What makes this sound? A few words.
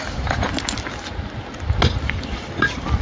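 mattock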